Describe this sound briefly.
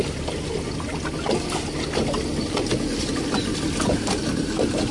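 Small boat under way on the water: a steady low rumble with many light, irregular knocks.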